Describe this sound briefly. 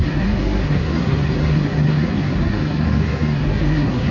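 Steady machine hum of aquarium air pumps and filtration, an even low drone with a few faint steady tones above it and no change in pitch or level.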